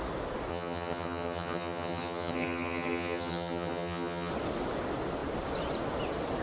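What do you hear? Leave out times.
Wind blowing through a barley field: a steady rushing with occasional low buffeting gusts on the microphone. Small birds chirp now and then over a faint, continuous high-pitched trill.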